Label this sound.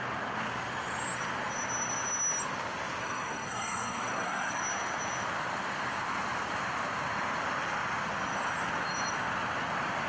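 traffic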